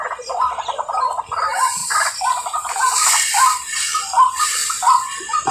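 Repeated croaking animal calls: rapid rattling series that break into separate croaks about three a second toward the end. A rush of wind noise comes through in the middle.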